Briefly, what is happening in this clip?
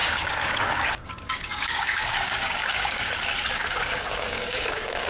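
Hands swishing and rubbing beans in a plastic basin of water to wash them, water splashing and trickling.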